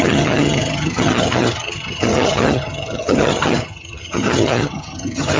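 10-die rotary tablet press running, a steady mechanical hum with regular clacking of the punches as it presses tablets.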